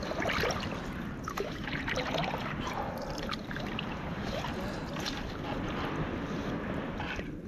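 A small fishing boat being moved through the water: water splashing, with scattered light knocks.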